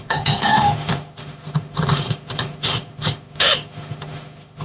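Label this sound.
aluminium foil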